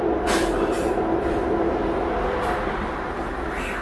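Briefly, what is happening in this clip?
A light-rail car running, heard from inside the passenger cabin.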